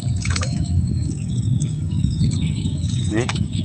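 Outdoor ambience: a steady low rumble with faint bird chirps in the middle, and a few light clicks.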